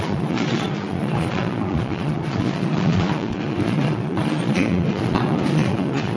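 Small narrow-gauge steam locomotive Bronllwyd running, heard from right behind its vertical boiler on the footplate: a steady rattling rumble with scattered sharper clanks.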